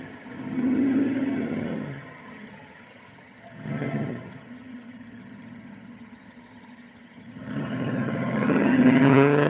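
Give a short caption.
Off-road 4x4 engine under load on a muddy hill climb.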